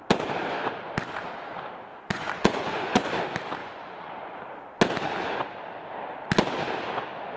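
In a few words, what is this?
fireworks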